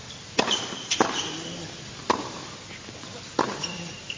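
Tennis ball being served and rallied on a hard court: sharp pops of racket strings on the ball every second or so, four in all, with brief high shoe squeaks between them.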